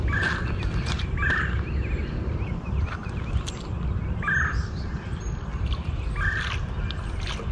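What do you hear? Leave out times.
Outdoor ambience: a steady low rumble, a bird giving six short single calls spread over the stretch, the last one the loudest, and scattered faint clicks.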